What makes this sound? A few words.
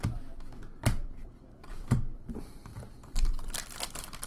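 card pack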